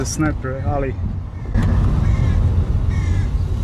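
Low, steady rumble of a car's engine and tyres heard from inside the cabin while driving, growing a little louder about two seconds in. A man's speech ends in the first second, and two faint short high sounds come later.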